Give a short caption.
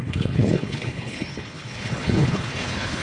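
Road traffic.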